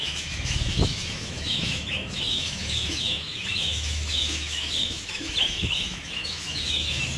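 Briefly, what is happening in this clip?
A flock of budgerigars chattering and chirping steadily as they feed, many short overlapping calls with no pause.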